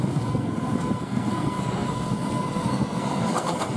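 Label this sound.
diesel train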